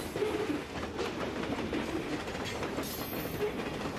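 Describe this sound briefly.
Freight cars (covered hoppers and boxcars) rolling past at close range, their wheels clicking and clattering over the rail joints as the last cars of the train go by.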